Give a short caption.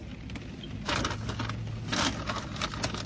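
Paper takeout bag and food packaging rustling and crinkling in irregular bursts, with scattered sharp clicks as food is unpacked and handled.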